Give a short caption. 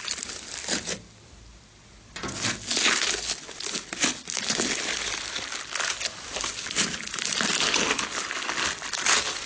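Hands stretching, folding and squeezing a large lump of fluffy slime, making dense, irregular sticky crackling and tearing sounds.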